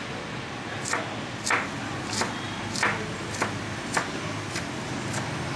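Kitchen knife chopping onion on a wooden cutting board: about nine sharp knife strikes a little over half a second apart, starting about half a second in.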